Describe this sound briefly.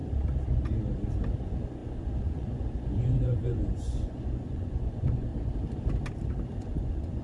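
Inside a car driving slowly on a rough dirt road: a steady low rumble of engine and tyres.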